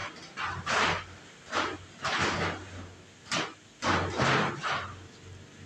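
A hand scraping and rubbing along the metal tray and frame of a bird cage, making a series of short, irregular scraping noises that stop about five seconds in.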